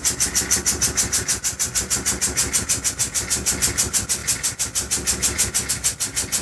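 Small compressed-air engine running steadily, its exhaust letting out a fast, even train of hissing puffs, about eight a second.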